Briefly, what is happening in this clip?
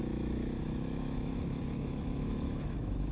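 Beta 500 RR single-cylinder four-stroke dirt bike idling steadily.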